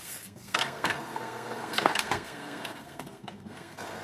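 Epson EcoTank ET-2760 inkjet printer running a print job: paper feeding and the print head moving, a whirring with several sharp clicks, stopping shortly before the end. It is printing the print-head alignment pattern.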